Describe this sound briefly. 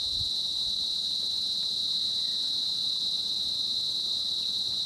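Insect chorus.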